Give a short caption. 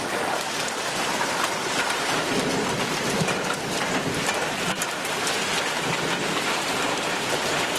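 Hail pelting down on pavement: a dense, steady hiss of falling hailstones, with many small sharp ticks from individual stones striking the ground.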